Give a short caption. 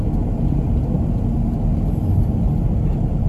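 Engine and road noise of a community route bus, heard from inside its cabin as it drives: a steady low rumble whose pitch shifts now and then.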